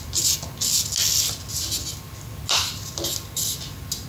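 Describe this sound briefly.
Sheets of paper rustling, rubbing and being creased by hand while a paper star is folded, in irregular scratchy rustles with short pauses between them.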